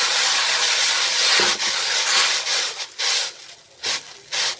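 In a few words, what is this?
wok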